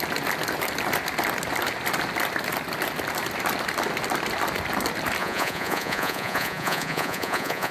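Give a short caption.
Crowd of spectators applauding, breaking out suddenly and keeping up steadily.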